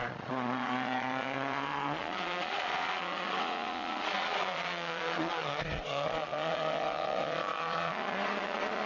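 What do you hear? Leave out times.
Rally cars' engines revving hard on a hill climb, the pitch climbing through each gear and dropping back at the shifts, again and again, over a hiss of tyre and road noise.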